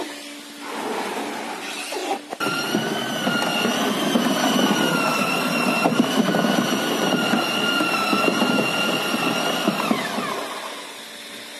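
Handheld electric drill with a paddle mixer churning foam-concrete slurry in a steel barrel: the motor starts with a click about two and a half seconds in, runs at a steady whine over the sloshing of the mix, then winds down near the end.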